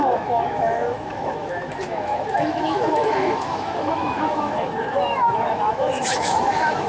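Overlapping conversation of people talking at nearby tables of an outdoor sidewalk café, with a few light clicks and a short high hiss about two-thirds of the way through.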